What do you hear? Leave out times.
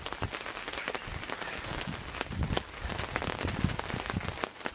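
Heavy rain pattering steadily on a tarp, with many sharp ticks of drops and a few dull knocks.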